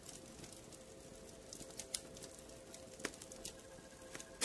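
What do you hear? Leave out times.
Scattered sharp clicks and taps at an uneven pace over a faint steady hum.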